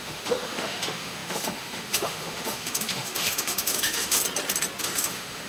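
Footsteps of a hiker scrambling over snow and rock: irregular short clicks, scuffs and scrapes, coming thickest in the middle, over a low hiss.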